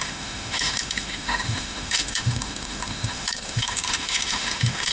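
Scattered light clicks and taps of a small plastic device housing and its covers being handled, at irregular spacing, the sharpest a little over two seconds in.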